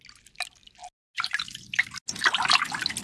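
Water dripping from a plastic slotted spoon as it lifts pieces out of a pot of water. From about one and a half seconds in there is denser splashing and dripping as the pieces go into a glass bowl of water.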